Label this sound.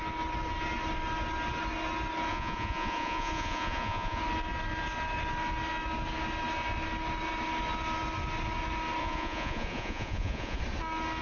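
train horn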